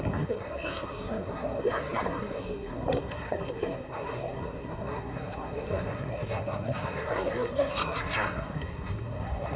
Court-St.-Étienne, Belgique - The station school
The station school, called like that because it's near the Court-St-Etienne station. Very young children are playing at the yard.
Court-St.-Étienne, Belgium